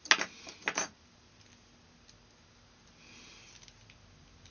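Two brief metallic clattering clicks of small fly-tying tools being handled, about half a second apart, near the start.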